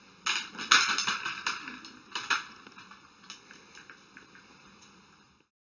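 A handheld cat toy rattling and crackling as it is shaken at a cat and swatted. It comes as a quick run of sharp clattering strokes starting about half a second in, loudest around one second, with another burst a little later and a few fainter clicks after. It cuts off abruptly near the end.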